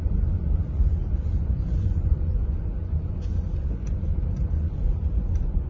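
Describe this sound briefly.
Car engine and road noise heard from inside the cabin while driving.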